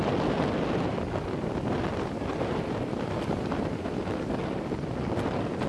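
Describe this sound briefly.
Strong wind buffeting the microphone over the rush of breaking surf, swelling and easing in gusts.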